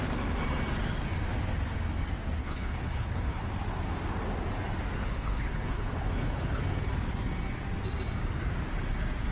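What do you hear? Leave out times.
Road traffic: vehicle engines running and passing, a steady low rumble with no single sound standing out.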